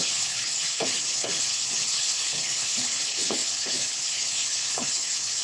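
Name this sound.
stir-frying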